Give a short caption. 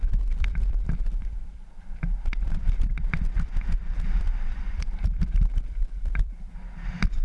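Wind buffeting a helmet-mounted camera's microphone as a bike runs fast down a rocky dirt trail, with constant clattering and knocking from the ride over stones and ruts.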